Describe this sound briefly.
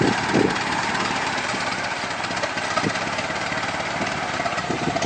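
Wind buffeting the microphone in irregular gusts over a steady outdoor hiss.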